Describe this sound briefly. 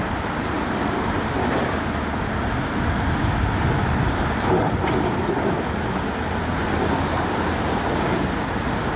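Heavy construction machinery running steadily, with a few faint knocks.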